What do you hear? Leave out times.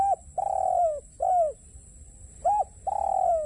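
Spotted dove cooing.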